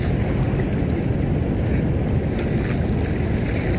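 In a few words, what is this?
wind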